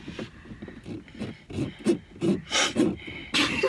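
Short, irregular breathy puffs from a person close to the microphone, a few a second, with a sharper hissing puff about three and a half seconds in.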